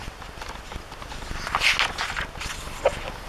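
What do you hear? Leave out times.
Paper pages of an old hardback book being turned and smoothed by hand.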